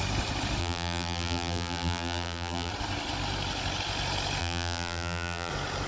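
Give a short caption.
Kubota MU4501 tractor's four-cylinder diesel engine running steadily under load while its cage wheels churn through a flooded paddy field.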